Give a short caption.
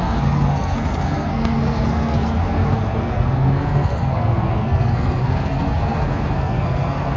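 Steady road traffic noise from cars at a busy intersection beside a freeway.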